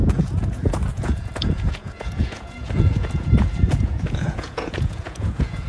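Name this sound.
footsteps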